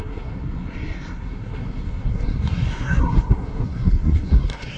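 Orange tabby cat meowing: a short meow about a second in, a longer drawn-out meow falling slightly in pitch around three seconds, and another starting near the end. A few low thumps sound under the middle of it.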